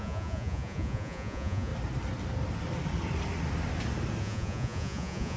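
Street traffic: a steady low rumble with no single event standing out.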